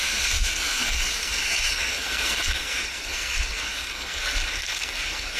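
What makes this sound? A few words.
wading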